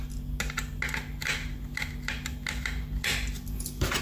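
Small precision screwdriver working at a tiny screw in a plastic model display base, making a run of light, irregular clicks as the tip turns and slips in the screw head.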